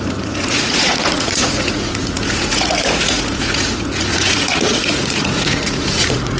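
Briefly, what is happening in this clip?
A plastic bag of salt crinkling as it is handled and tipped, and the salt pouring into a plastic basin of water, with scattered crackles and clicks.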